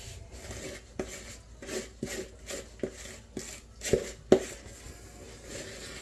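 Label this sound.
spoon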